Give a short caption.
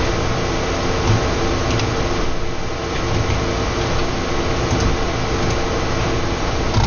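Steady background hiss with a faint hum, broken by a few faint clicks of a computer mouse as text is pasted.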